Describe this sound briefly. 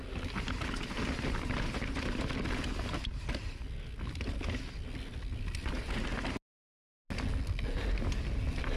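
Mountain bike riding fast down a rough trail: tyres and frame clattering over rocks and roots, with a steady rush of noise and many sharp knocks.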